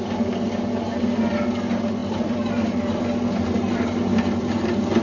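Panasonic MK-SW200 wet grinder running: its motor hums steadily as the steel drum turns under the grinding stones.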